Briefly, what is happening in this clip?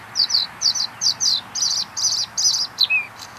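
Male bluethroat singing: bursts of fast, high repeated notes running into varied twittering phrases.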